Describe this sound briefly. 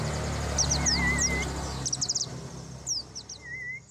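White-eyes (pleci) chirping and twittering, with many rapid high sweeping chirps and short whistled notes, over a low steady hum.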